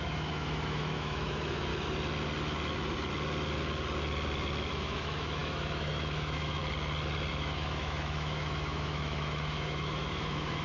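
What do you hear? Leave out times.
Sonalika DI-750 III tractor's diesel engine running steadily under heavy load, pulling a trolley loaded with sand through soft ground.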